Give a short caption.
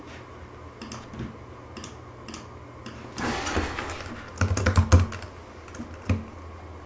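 Typing on a computer keyboard: scattered key clicks.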